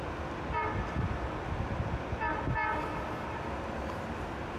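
Train horn sounding three short toots, one about a second in and two close together a moment later, over a steady low rumble.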